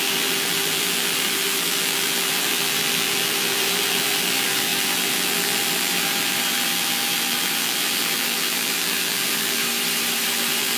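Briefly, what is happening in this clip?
CNC router running.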